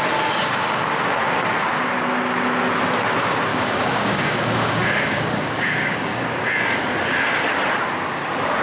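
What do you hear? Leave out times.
Street traffic noise.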